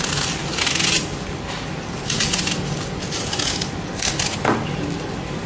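Paring knife peeling a Granny Smith apple: a few faint scraping strokes of the blade through the skin.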